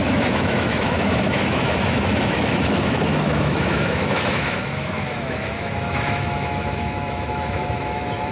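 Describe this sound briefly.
Pakistan Railways passenger train.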